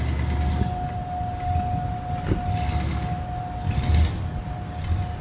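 American Signal RM-130 rotating single-tone siren sounding its steady full-alert tone: the pitch holds level while the loudness swells and fades as the horn turns. Wind rumbles and gusts on the microphone underneath.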